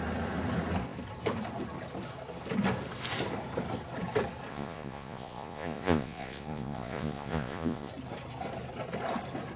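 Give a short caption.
A motorboat engine runs steadily.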